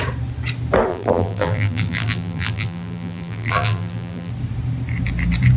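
Scissors snipping serger threads: a string of short, sharp cuts.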